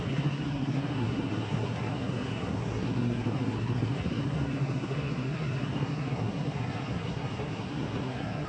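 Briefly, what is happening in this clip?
1998 IHI 28J mini excavator's diesel engine running steadily while the hydraulics swing the upper structure and work the boom and arm. The engine note shifts several times as the hydraulics take load.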